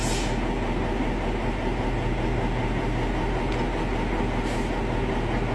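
Vehicle engine running, heard from inside the cabin as a steady low hum, with a brief hiss near the start and another about four and a half seconds in.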